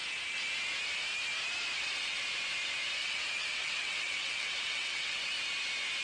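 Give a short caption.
RC airplane's motor and propeller whining steadily, heard up close from a camera on board, the pitch wavering slightly up and down with throttle.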